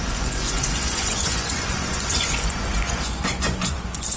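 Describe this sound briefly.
A single knock.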